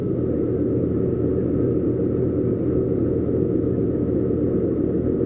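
Doosan DX140 excavator's diesel engine running steadily, heard from the operator's cab, with no digging or impacts.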